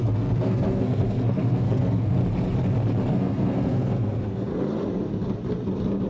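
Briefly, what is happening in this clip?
Loud car engine running steadily.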